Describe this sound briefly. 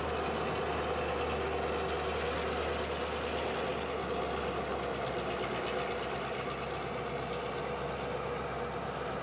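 A string of railroad tank cars rolling slowly past, wheels rumbling and clacking over the rails, with a thin high wheel squeal whose pitch slowly rises.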